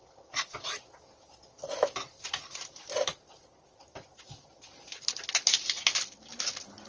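A few short knife scrapes and knocks on a wooden cutting board, then, about five seconds in, a second of crinkly rustling as the sealed plastic lid is peeled off a food tub.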